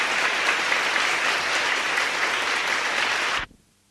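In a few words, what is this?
applause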